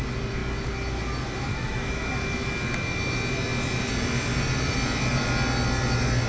Walgreens on World Listening Day - shopping and recording in Walgreens
walking through Walgreens store, guitar toys display, refrigerator drones, moozak, shoppers, cashiers, World Listening Day, WLD
IL, USA, 18 July 2010